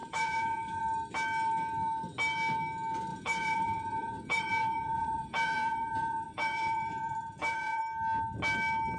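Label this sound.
crossing bell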